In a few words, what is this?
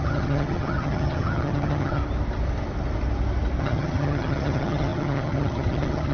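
crow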